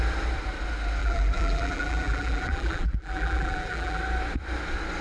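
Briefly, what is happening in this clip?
Go-kart engine heard from on board, its pitch rising and falling as the kart accelerates out of and brakes into the corners, with heavy wind rumble on the microphone.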